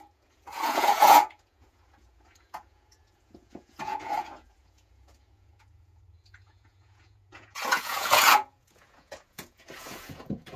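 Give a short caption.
Plastering trowel scraping wet plaster across a block wall in repeated strokes.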